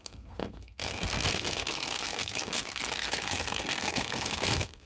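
Clear plastic packaging crinkling and crackling as it is peeled off a rubber luggage tag, starting about a second in and stopping shortly before the end.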